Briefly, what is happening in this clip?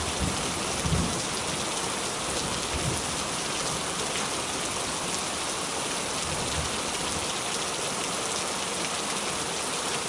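Heavy rain falling steadily in an even hiss.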